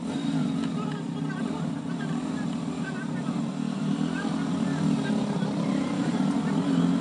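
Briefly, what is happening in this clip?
A few hammer knocks on packed clay and rubble in the forge hearth.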